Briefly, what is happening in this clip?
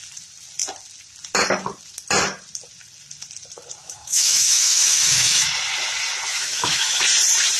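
Wet spice paste of ginger, turmeric, chilli and coriander powder sizzling in hot oil in a metal kadhai while a metal spatula scrapes and stirs it: the masala being roasted. A few short scrapes come first.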